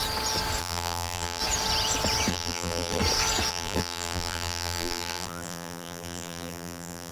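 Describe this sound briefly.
Insects chirping in a high, pulsing chorus over a low steady hum.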